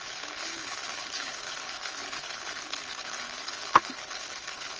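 Steady background hiss with a single sharp click about four seconds in.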